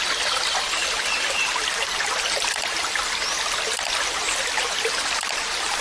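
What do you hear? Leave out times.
Shallow mountain stream rushing steadily over rocks and small rapids. A few sharp clicks stand out above the water.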